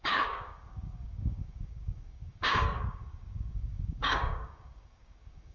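A deer barking three times, short hoarse alarm barks a couple of seconds apart, each starting sharply and dying away quickly. A low rumble sits under the barks.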